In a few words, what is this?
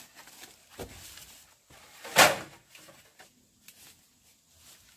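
wood knocking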